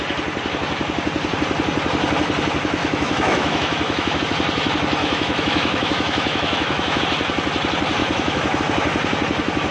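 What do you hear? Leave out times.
Homemade circular saw running, with a rapid, even engine-like pulsing throughout.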